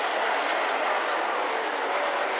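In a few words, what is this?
race car engine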